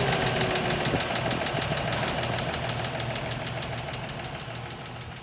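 An engine idling with a fast, even ticking, fading out steadily.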